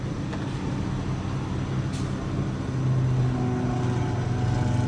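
Box truck's engine and road noise heard from inside the cab while driving. The engine drone grows louder and fuller about three seconds in, and there is a brief click just after two seconds.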